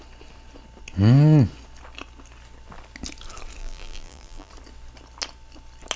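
Close-up mouth sounds of a man biting into and chewing a slice of pizza, with scattered small clicks. About half a second in comes a short hummed "mmm" that rises then falls in pitch.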